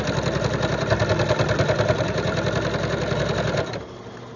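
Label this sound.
sewing machine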